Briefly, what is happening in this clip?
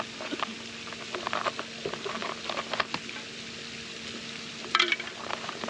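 Irregular crackling and rustling of hands working fishing bait mix.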